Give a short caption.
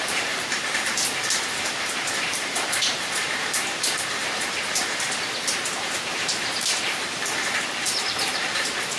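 Steady rain falling, with many individual drops tapping sharply at irregular moments.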